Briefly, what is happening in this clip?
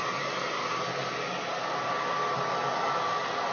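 Handheld hairdryer running steadily, blowing on a spot on the helmet to dry off an alcohol wipe.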